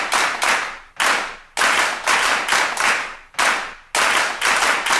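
Rhythmic hand clapping in short repeating groups with brief gaps between them, each clap trailing off in a short echo.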